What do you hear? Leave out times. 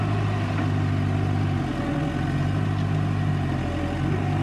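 Case 580SM backhoe loader's four-cylinder diesel engine running, its speed stepping up and down several times.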